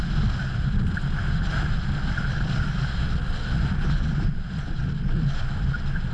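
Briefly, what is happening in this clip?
Strong wind buffeting the camera's microphone as a kiteboard rides fast over choppy water.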